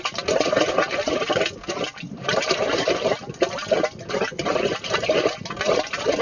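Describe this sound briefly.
Gas bubbling up through thick mud in a mud volcano.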